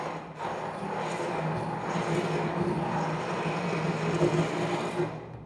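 Hand-held stick blender running in a glass jar, whipping olive oil and drain-opener lye solution into soap batter as it thickens. Its hum dips briefly just under half a second in and dies away near the end.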